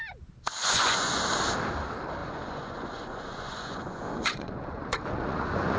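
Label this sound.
model rocket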